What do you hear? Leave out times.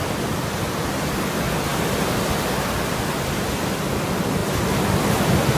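Irish Sea surf breaking and washing up a sandy beach.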